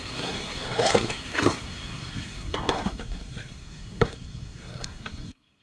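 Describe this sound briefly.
Food sizzling and crackling as it cooks, with many sharp pops.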